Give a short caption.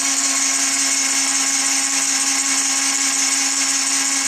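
Dremel-type rotary tool running at high speed, belt-driving a homemade tool-post grinder spindle while its small stone grinds the jaws of a 7x mini lathe chuck. A steady high whine with a strong hiss that holds unchanged throughout.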